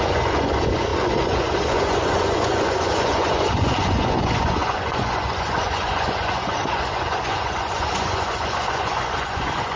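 Motorcycle engine running steadily while riding along a rough dirt road, with a knock about a second in.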